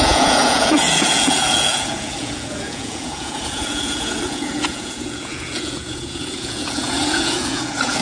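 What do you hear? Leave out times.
Homemade electric go-kart driven by an alternator converted into a motor, whining as it accelerates past.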